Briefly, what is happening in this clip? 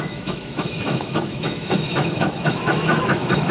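Maxitrak R1 7¼-inch gauge live-steam tank locomotive running past on its first steaming.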